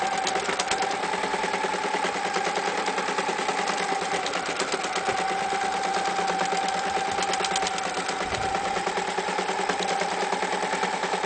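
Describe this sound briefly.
Frister Rossmann Cub 4 electric sewing machine running at speed, its motor giving a steady whine under the fast rattle of the needle as it stitches through thick denim.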